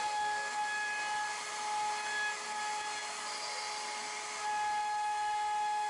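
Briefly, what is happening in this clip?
CNC router spindle running with a steady high whine while its carving bit cuts a relief into a wooden door panel, with the hiss of the cut.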